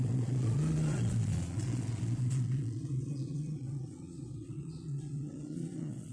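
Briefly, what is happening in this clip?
Motorcycle engine revved up from idle.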